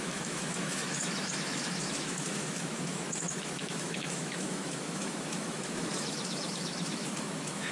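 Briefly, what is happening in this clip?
Water pattering and dripping on wet pavement as a steady hiss with scattered drips.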